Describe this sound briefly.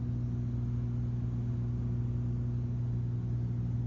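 Twin Cessna T303 Crusader's two piston engines and propellers in cruise, a loud steady drone heard from inside the cabin. One of the higher notes in the drone fades out and comes back a few times.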